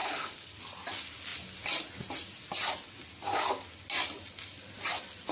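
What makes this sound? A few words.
spatula stirring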